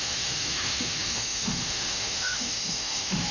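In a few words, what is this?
steam train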